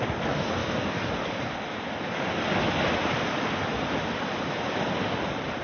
Cape Zmeinyy. Play of the waves.
Мыс Змеиный. Плеск волн.
Arkhangelskaya oblast', Russia